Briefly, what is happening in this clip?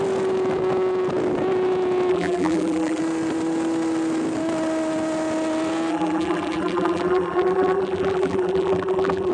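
Sport bike engine held at high revs on track, a steady high-pitched drone that rises and falls slightly.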